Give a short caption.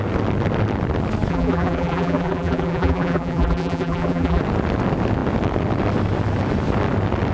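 Steady hum of a DJI Phantom 2 quadcopter's four motors and propellers, picked up by the camera it carries, with rushing wind on the microphone. The pitch holds level throughout.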